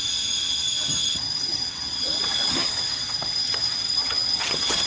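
A shrill, steady chorus of insects, several high buzzing tones at once, that drops sharply in loudness about one and a half seconds in. A few short rustles follow as leaves brush past.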